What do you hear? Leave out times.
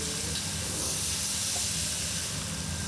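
Food frying and sizzling on a hot cooking surface.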